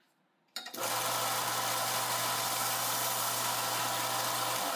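Belt sander starting abruptly about a second in and running steadily with a low motor hum under a loud grinding hiss as it takes a little more off the corner of a thin aluminum plate, then switched off and winding down near the end.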